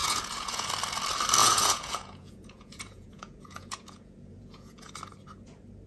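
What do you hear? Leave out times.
Small candy-coated chocolates rattling and clicking against a clear plastic tube in several quick bursts.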